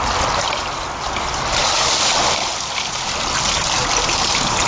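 Lake water splashing and sloshing as a person wades at the edge of a wooden boardwalk and hauls himself out. A louder rush of splashing about two seconds in cuts off sharply, followed by lighter trickling and dripping.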